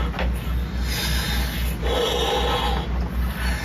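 A woman blowing up a large latex balloon by mouth: noisy breaths pushed into the balloon, with in-breaths between them.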